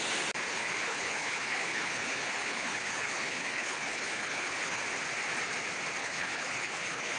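Heavy rain pouring steadily onto leaves and bare ground, a loud, even hiss.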